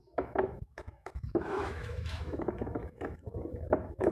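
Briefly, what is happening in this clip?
Hands closing a small wooden stingless-bee hive box: knocks, taps and scrapes as the clear inner cover is set over the brood chamber and pressed down.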